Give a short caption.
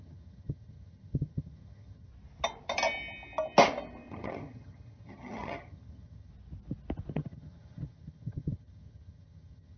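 Irregular low thumps and rubs from a handheld phone being moved and handled, with clear glass bowls and plates clinking as they are shifted on a store shelf.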